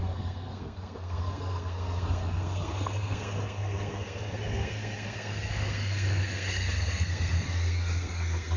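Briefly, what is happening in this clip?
Heavy diesel earthmoving machinery running steadily, a deep constant engine drone.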